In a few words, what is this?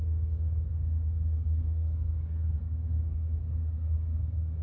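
cat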